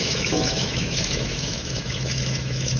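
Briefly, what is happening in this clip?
Thin coconut milk poured in a thick stream into a pot of goat curry.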